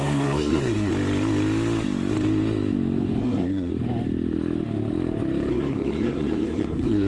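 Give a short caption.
Off-road motorcycle with a 140cc YX single-cylinder four-stroke engine, ridden on a trail with the throttle opening and closing, so the engine note rises and falls.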